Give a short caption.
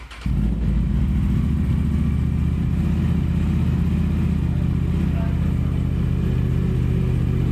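Aprilia RS457's parallel-twin engine running at a steady idle through a freshly fitted aftermarket full-system exhaust (Akrapovic Evolution replica), loud and even in pitch.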